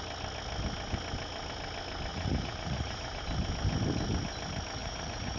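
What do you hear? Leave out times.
Diesel engine of a TEM-TMH shunting locomotive running steadily as it slowly approaches hauling freight hopper wagons.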